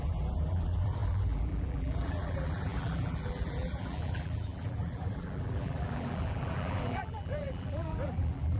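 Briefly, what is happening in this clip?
Street traffic: motor vehicle engines running with horns honking, and people's voices.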